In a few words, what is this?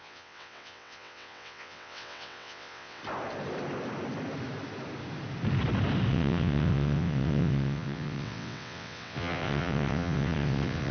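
thunderstorm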